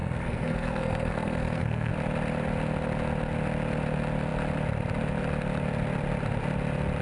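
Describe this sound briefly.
Dirt-track race car engine running at racing speed, heard close up from the cockpit, its revs rising and falling continuously.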